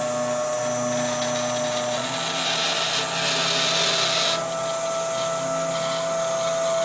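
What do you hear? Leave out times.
Homemade CNC table's axis drive motors running as the gantry moves a marker pen over plywood.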